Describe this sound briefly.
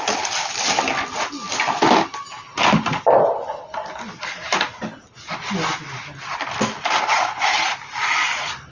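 Paper and cardboard packaging of a sparkler box being handled and opened: irregular crinkling and rustling, with a few short sharp clicks.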